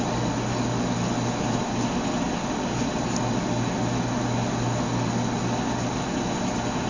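Steady low hum with a constant hiss, an unchanging mechanical background noise in a small room.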